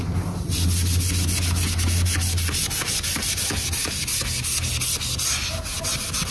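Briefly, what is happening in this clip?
Magic Eraser melamine sponge scrubbing a vinyl boat seat: steady back-and-forth rubbing strokes over a low hum.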